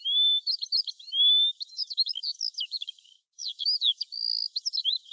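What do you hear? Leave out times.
Songbird chirps, quick trills and rising whistles.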